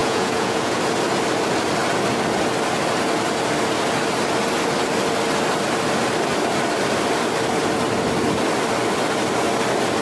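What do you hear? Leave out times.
Steady rushing of air from a printing press's blower and air-pump cabinets, with a constant hum underneath.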